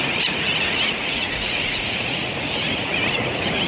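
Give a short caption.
A large colony of sooty, noddy and fairy terns calling all at once, a dense unbroken chatter of high squealing calls.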